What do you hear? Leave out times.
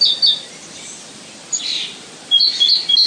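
Garden songbirds singing.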